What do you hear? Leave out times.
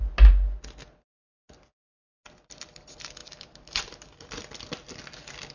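Foil booster-pack wrapper of Pokémon cards being crinkled and torn open by hand.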